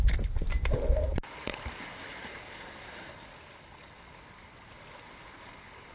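Underwater camera noise: a low rumble with scattered knocks and clicks as a speared fish is handled, cut off abruptly about a second in. Then a faint, steady wash of small waves on shore rocks.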